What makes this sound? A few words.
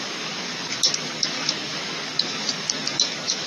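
clicking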